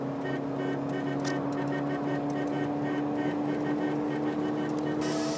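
Tofaş Doğan SL heard from inside the cabin, its engine running at a steady cruising speed over road noise. A hiss comes in near the end.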